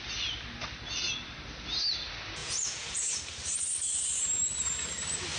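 Infant long-tailed macaque squealing: repeated short high-pitched cries that rise and fall, with one longer held cry about four and a half seconds in. These are a baby monkey's distress calls at being rejected by an adult female.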